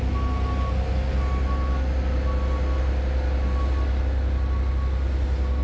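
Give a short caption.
Diesel engines of asphalt paving machines, a paver and roller compactors, running with a steady low rumble.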